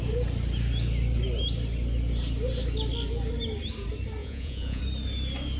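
Birds chirping in short calls, with a longer falling whistle about four and a half seconds in, over a steady low rumble.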